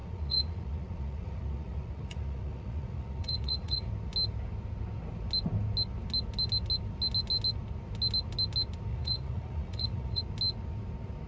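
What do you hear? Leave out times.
Sleeper-train compartment alarm clock beeping with each button press as the wake-up time is set: short high beeps, singly and in quick runs, over the steady low rumble of the moving train.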